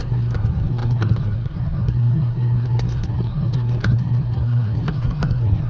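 Computer keyboard typing: scattered, irregular keystrokes as a line of code is entered, over a steady low hum.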